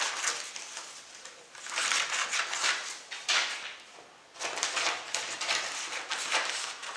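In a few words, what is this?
paper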